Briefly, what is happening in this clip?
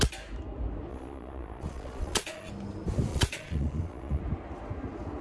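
Remington Warhawk .22 underlever spring air rifle with its built-in sound moderator being fired: sharp cracks, four in all, well spaced apart.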